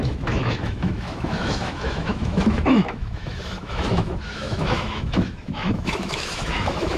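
Wind buffeting the microphone and water slapping against the hull of a small open fishing boat, with scattered knocks. Near the end a hooked fish thrashes and splashes at the surface beside the boat.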